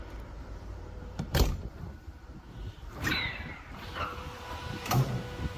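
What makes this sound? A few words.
truck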